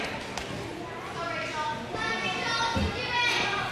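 Voices in a large echoing gym hall, with a sharp knock about half a second in and a low thud about three seconds in.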